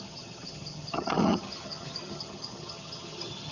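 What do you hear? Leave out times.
Insects calling steadily.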